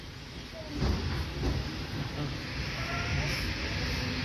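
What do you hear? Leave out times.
Inside a passenger train carriage as the train pulls away and gathers speed.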